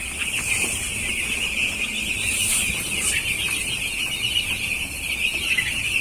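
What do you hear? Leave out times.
A large flock of eight-day-old broiler chicks peeping continuously, a dense, unbroken chorus of high chirps.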